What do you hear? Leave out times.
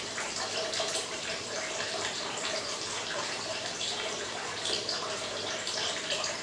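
Small fountain in a miniature water garden, water trickling and splashing steadily into a pool, with many small drips and splashes.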